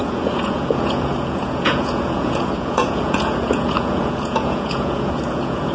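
A metal fork clinking and scraping against a dinner plate as food is cut and picked up: a handful of short sharp clicks, the sharpest about two and a half seconds in, over a low steady hum.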